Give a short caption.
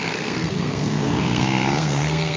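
Dirt bike engines revving hard as motocross bikes race past, the pitch climbing and dropping again and again with throttle and gear changes.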